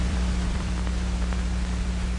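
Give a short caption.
Steady low hum and hiss of an old film soundtrack, with a few faint ticks.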